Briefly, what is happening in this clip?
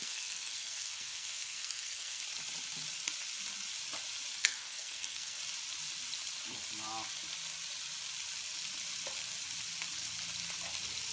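Chopped pigeon meat sizzling steadily in hot oil in a frying pan as it is stir-fried, the meat already seared firm.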